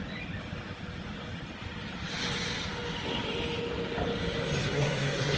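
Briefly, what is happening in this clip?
Freight train of double-deck car-carrier wagons rolling past with a steady rumble of wheels on rail.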